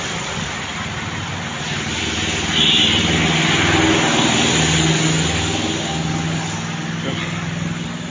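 Street traffic with a heavy vehicle's engine running close by, its low hum getting louder about two and a half seconds in.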